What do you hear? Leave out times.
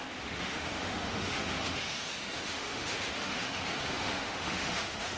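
Container freight train rolling past at steady speed, its wagon wheels clattering over the rail joints.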